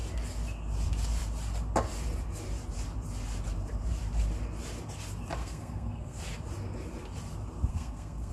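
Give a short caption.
Hands kneading soft yeast dough on a floured countertop: faint, irregular rubbing and pressing, with light taps and a few sharper knocks as the dough is pushed and turned against the counter.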